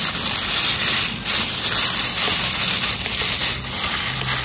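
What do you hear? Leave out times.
A pan of cooking oil heating over the cooking fire: a steady crackling hiss, with a low hum underneath.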